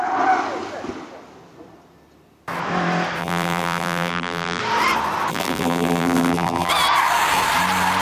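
Rally car engine going past and fading away. Then it cuts abruptly to a loud hatchback rally car driven hard round cones on tarmac, its engine revving with tyres squealing. A single sharp click comes near the end.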